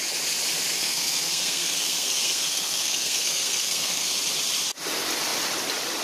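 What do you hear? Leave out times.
Steady rush of a waterfall cascading down over rocks.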